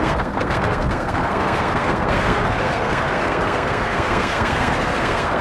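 Wind rushing over the microphone, with the running noise of a moving Romney, Hythe & Dymchurch Railway miniature train, heard from a carriage window.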